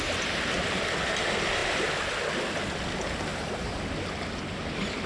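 Boat wake waves surging over a riverside walkway and washing against the railing: a steady rushing and sloshing of water.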